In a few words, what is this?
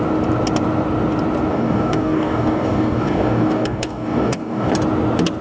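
knob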